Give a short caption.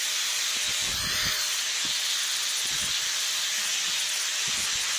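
Angle grinder with an abrasive disc grinding a small steel bracket clamped in a vise, running steadily under load as a continuous high hiss.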